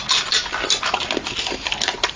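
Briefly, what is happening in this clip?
Small dog eating from a stainless steel bowl.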